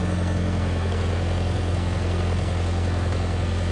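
Backhoe loader's diesel engine running steadily, heard close up from inside the operator's cab while the extendable boom is worked.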